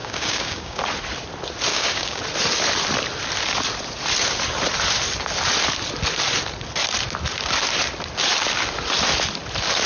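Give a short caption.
Footsteps through dry pine needles and leaf litter at a steady walking pace, going uphill.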